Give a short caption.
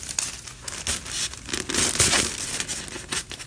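Foil balloon crinkling and adhesive tape being pulled and pressed on as tape tabs are fixed to the balloon: dense, irregular crackling with a few louder sharp crackles.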